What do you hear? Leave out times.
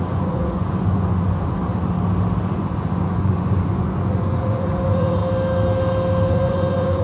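Tunnel car wash machinery running: a steady low mechanical hum of motors under a hiss of water spray, while the hanging cloth curtains wash the vehicles.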